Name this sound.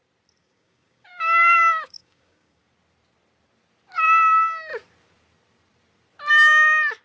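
cat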